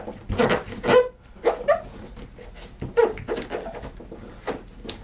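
Aluminium foil HVAC tape crinkling and rustling as it is folded over and pressed down by hand. It comes as a series of irregular crackles, some sharper than others.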